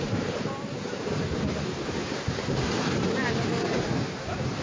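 Steady rushing noise, with the voices of a crowd mixed in.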